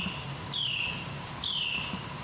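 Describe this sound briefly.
Woodland animal calls.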